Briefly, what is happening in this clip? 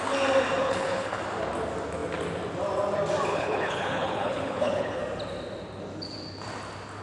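Table tennis ball being struck back and forth, short sharp clicks off the paddles and table in rallies, with people's voices in the background.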